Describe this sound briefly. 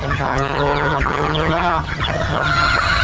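A flock of chickens clucking and calling continuously as they crowd in to feed, with crowing among the calls.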